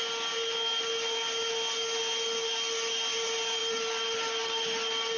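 Black+Decker Pivot TPV1820RAC cordless handheld vacuum running steadily with its brush attachment on, a rush of air under a high, steady whistling tone that holds one pitch.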